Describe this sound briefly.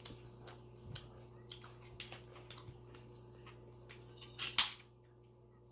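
Eating with bare hands from ceramic plates: scattered light clicks and clinks of fingers and food against the plates.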